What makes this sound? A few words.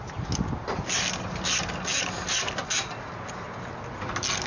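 ratchet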